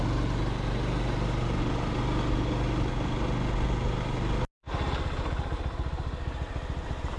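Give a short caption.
Honda CB190's single-cylinder engine running under way, heard from the rider's seat, its note shifting in pitch a few times with gear and throttle.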